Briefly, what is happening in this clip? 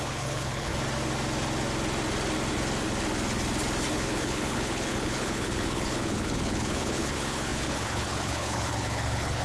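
Small single-cylinder petrol–LPG combo engine, fed from an LPG cylinder through a converter kit, running steadily with a low hum.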